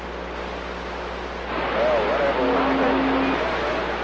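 CB radio receiver static between transmissions. About two seconds in, the hiss rises and a faint, warbling voice of a distant skip station comes through it, with a brief steady tone underneath.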